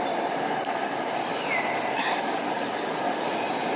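Forest ambience with an insect chirping steadily in high pulses, about six a second, over a constant background hiss. A short falling whistle and a brief rustle come about two seconds in.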